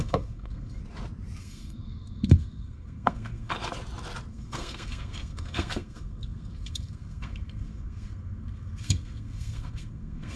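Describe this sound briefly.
Plastic bags and cardboard boxes crinkling and rustling as new pistons and connecting rods are unpacked by hand, with scattered clicks and a few sharper knocks.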